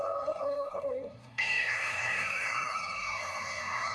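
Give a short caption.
Tabby cat giving two long, drawn-out meows, each slowly falling in pitch.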